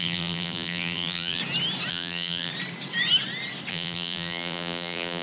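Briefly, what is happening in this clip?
Large flock of small birds massing on and around power lines: a dense chatter of many overlapping chirps and calls.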